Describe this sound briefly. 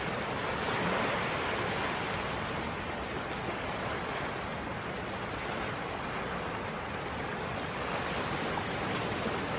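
Small waves washing onto a sandy beach.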